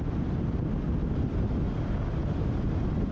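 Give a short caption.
Wind buffeting the microphone of a moving motorcycle, a steady rushing noise over the faint drone of the motorcycle's engine cruising at an even speed.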